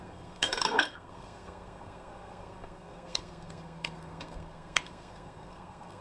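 Metal spoon clinking and scraping while sauce is spread over a flatbread. There is a louder clatter about a second in, then a few light, separate clicks.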